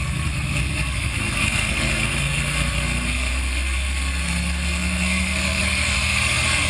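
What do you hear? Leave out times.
Race car engine accelerating hard around a track lap, its note rising and falling with throttle and a gear change, under heavy wind noise on the camera microphone that grows as the speed climbs.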